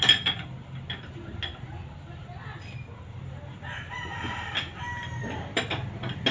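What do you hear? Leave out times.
A rooster crowing, mixed with sharp metal clinks and knocks of a wrench being worked at a vehicle's wheel.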